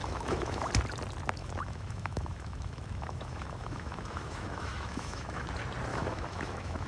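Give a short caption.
Steady rain, with many scattered drops ticking close by, over runoff water running along a full swale channel.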